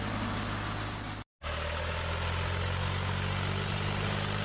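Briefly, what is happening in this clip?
International 383 tractor's diesel engine running steadily under load while pulling a rotary hay tedder.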